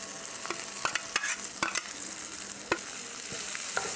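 Small onions, garlic and tomato halves sizzling in oil in a nonstick frying pan as grated coconut is stirred in with a wooden spatula, the spatula knocking and scraping against the pan several times.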